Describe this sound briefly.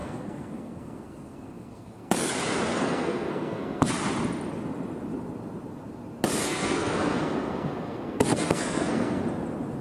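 Aerial consumer firework, BigFireworks item 2931 'Mass Explosion', firing shots.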